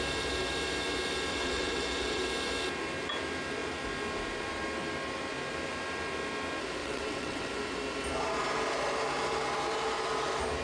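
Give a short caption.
CNC vertical milling machine running: spindle and axis motors give a steady mechanical whine of several tones that shifts abruptly several times.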